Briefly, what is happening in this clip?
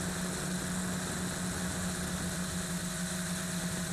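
Motors and propellers of a LaTrax Alias hobby quadcopter, heard from the action camera strapped to its frame, running in flight as a loud, steady, even-pitched buzz.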